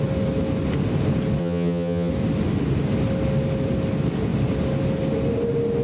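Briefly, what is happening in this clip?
Cabin sound of an Embraer E190's GE CF34-10E turbofan engines running at low thrust as the jet taxis onto the runway: a steady rumble with a held whine.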